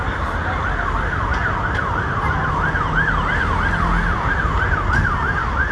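Emergency vehicle siren on a fast yelp, its pitch rising and falling about twice a second, over a steady low rumble.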